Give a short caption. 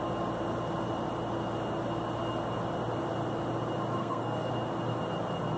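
Steady hum and rush of industrial plant machinery and ventilation.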